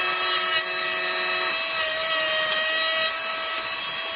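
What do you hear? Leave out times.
A steel hammer tapping the joints of a glued wooden frame in quick, irregular knocks.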